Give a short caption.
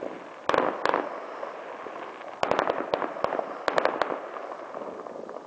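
Many fireworks going off together: overlapping bangs and crackling that come in waves.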